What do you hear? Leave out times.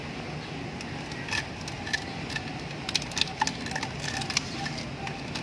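Scattered small clicks and crackles as gloved hands handle corrugated plastic conduit over gate-motor wiring.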